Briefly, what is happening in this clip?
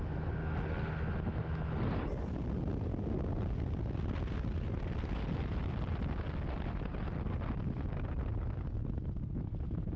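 Yamaha scooter's 210cc big-bore single-cylinder engine and CVT running at high speed, under heavy wind rush.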